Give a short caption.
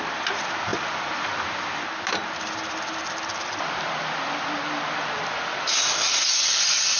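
A few sharp clicks and knocks of kitchen things being handled.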